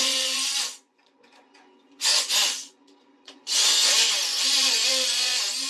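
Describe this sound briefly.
Corded hammer drill boring into a ceramic floor tile in three runs.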